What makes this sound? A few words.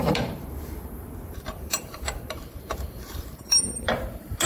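hammer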